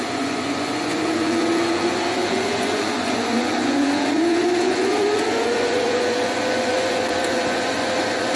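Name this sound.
cooling fan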